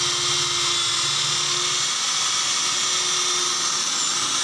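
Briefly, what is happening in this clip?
Gold Dragon electric impact drill running steadily as it bores into the fridge's sheet-metal body at the door hinge.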